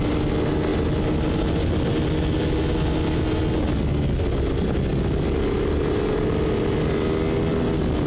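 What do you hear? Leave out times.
Racing motorcycle engines heard from onboard at speed on a track: the engine note climbs with the revs and steps down at gear changes. The first part is a Ducati sportbike.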